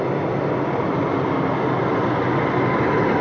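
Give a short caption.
Tram running along street track toward the stop, a rumble of wheels on rail that grows steadily louder.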